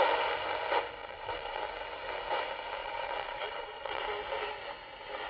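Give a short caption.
Unitra Eltra Donald MOT-763 pocket transistor radio playing Polish Radio Program 1 on long wave through its small speaker: thin broadcast sound with hiss and interference.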